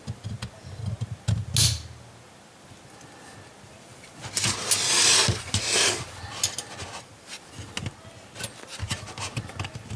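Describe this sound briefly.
Folding metal camp stove being assembled.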